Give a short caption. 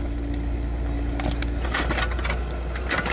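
Mini excavator's diesel engine working under hydraulic load as the bucket digs around a tree stump to cut through its roots.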